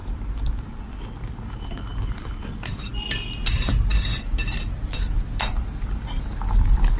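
Wire whisk beating wet muffin batter in a glass bowl, the wires clinking and tapping against the glass. Soft scraping at first, then sharper clinks from about two and a half seconds in.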